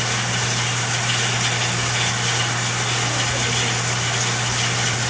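A steady low hum, like an engine idling, over a faint hiss, unchanging throughout.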